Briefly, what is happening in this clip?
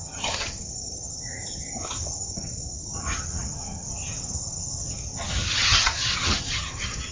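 A whiteboard eraser rubbed across a whiteboard in a series of short, irregular wiping strokes, over a steady high-pitched hiss.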